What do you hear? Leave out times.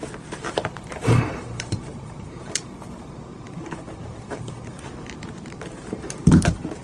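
A glove lace being threaded and pulled through the fingertip holes of a leather baseball glove: scattered rustling and rubbing of lace against leather as the glove is handled.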